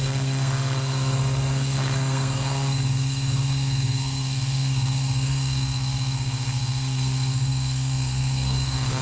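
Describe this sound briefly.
A Q800 quadcopter's electric motors and propellers running at a steady hover, heard from its own onboard camera: a loud, even buzz with many stacked tones.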